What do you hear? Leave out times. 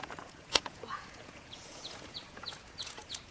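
Wood campfire crackling, with scattered sharp pops and snaps.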